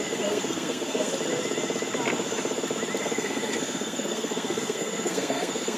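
Boat motor idling: a steady, fast-pulsing low hum, with thin steady high tones above it.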